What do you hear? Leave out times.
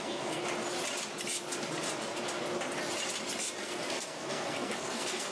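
C-Pack VAC 929 onion net-bagging and clipping line running: a steady mechanical clatter of rapid clicks and rattles.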